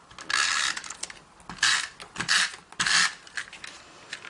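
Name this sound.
tape runner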